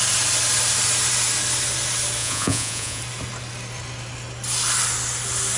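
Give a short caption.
Pandan crepe batter sizzling as it hits a hot, oiled nonstick frying pan.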